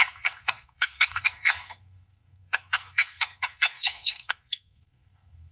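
Baby macaque squeaking in quick short calls, about four a second, in two runs with a pause of about a second between them: distress calls from a baby being dipped in bath water.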